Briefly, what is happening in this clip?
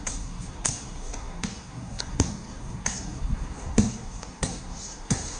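Playing cards dealt one at a time off a deck onto a leather ottoman into piles.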